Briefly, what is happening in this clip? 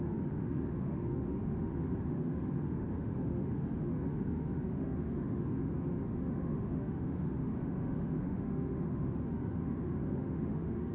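Steady cabin noise inside a Boeing 737 MAX 8 in flight: a low, even rush of airflow and CFM LEAP-1B engine noise, with a few faint steady tones above it.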